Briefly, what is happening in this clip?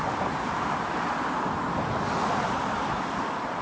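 Road traffic: a continuous hiss of cars passing along the road, swelling and fading as vehicles go by.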